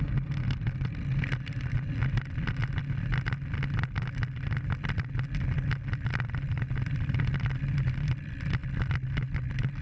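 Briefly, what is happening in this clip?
Wind rushing over the microphone of a camera mounted on a moving road bike: a steady, loud, low rumble.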